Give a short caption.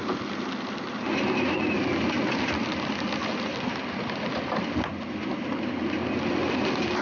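Strong wind and rough sea from the deck of a sailing yacht in a storm, the wind buffeting the microphone, with a few sharp knocks. The sound shifts abruptly several times.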